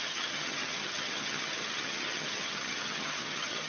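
Electric food processor running steadily, blending black bean dip.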